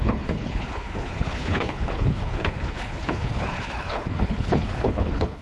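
Strong, gusty wind buffeting the microphone in a loud low rumble, over waves washing and splashing against a rocky lakeshore.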